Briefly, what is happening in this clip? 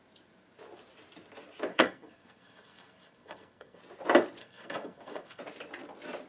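Plastic clicks, knocks and rubbing as the LED ring of a Ninebot One electric unicycle is worked and pressed back onto its plastic side shell, with a handful of louder knocks spread through.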